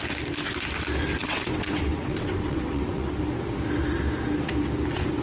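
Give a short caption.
Panini Prizm trading cards being handled and slid one behind another.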